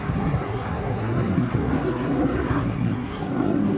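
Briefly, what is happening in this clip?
Engine of a yellow self-propelled railway track vehicle running as it approaches on the rails.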